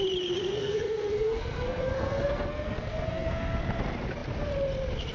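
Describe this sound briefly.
Racing go-kart's motor heard from onboard.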